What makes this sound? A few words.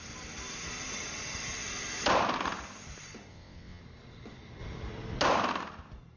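pistol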